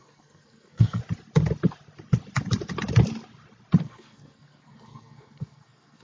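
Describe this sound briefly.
Typing on a computer keyboard: runs of quick keystroke clicks in two bursts.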